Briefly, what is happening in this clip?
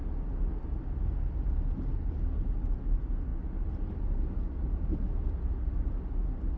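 Car driving on a rain-wet road: a steady low rumble of tyres and engine.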